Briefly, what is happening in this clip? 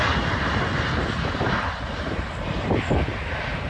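Airbus A380's four Rolls-Royce Trent 900 jet engines at takeoff thrust as the airliner climbs out after liftoff.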